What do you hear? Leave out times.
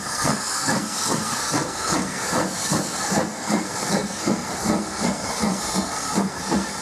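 Steam locomotive working a train past at close range: regular chuffing exhaust beats.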